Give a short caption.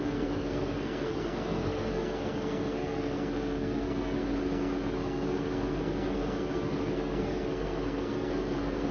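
A PP/PET strapping extrusion line running: a steady machine hum with a few constant low tones over an even hiss.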